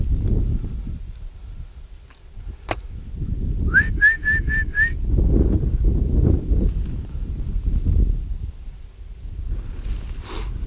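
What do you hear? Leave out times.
Steps through dry, snow-dusted grass with wind on the microphone as a rough, steady low noise.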